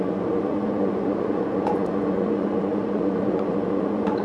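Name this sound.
faucet drip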